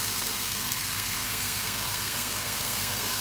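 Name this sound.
frying food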